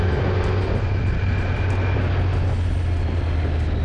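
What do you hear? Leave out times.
Kawasaki Z900 inline-four engine running at a steady cruise, with wind noise from riding.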